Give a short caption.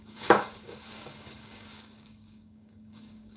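Kitchen handling sounds as frozen chopped dill is put onto a bowl of cold buttermilk soup.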